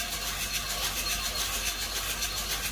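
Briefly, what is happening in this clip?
Coffee beans tumbling and rattling inside a hand-cranked perforated drum roaster turning over a gas burner, a steady rapid rattle.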